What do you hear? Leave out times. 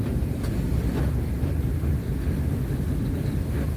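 Train running on the rails.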